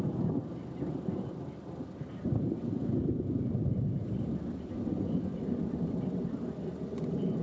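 Thunder rolling: a loud low rumble that breaks in suddenly and swells again about two and a half seconds in.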